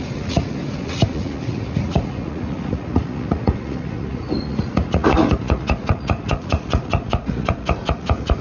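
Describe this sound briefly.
Chinese cleaver cutting an onion on a plastic cutting board.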